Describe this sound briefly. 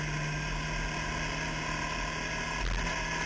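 Onboard sound of a Skip Barber open-wheel race car's engine at high revs, its pitch climbing slowly along a flat-out stretch, with wind noise throughout.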